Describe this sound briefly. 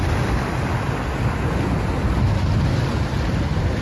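A four-wheel drive's engine pulling through a deep river crossing, with water churning and splashing around the vehicle.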